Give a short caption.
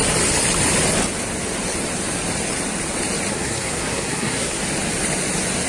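Steady rushing of a fast-flowing river current.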